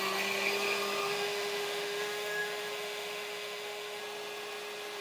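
Vintage electric stand mixer running steadily, its beaters whipping mashed potatoes; the motor whir has a steady hum, settling slightly higher in pitch in the first second and then growing a little quieter.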